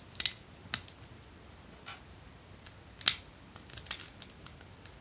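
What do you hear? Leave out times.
Plastic Lego bricks clicking as they are handled and pressed together: a dozen or so quiet, sharp clicks at irregular intervals.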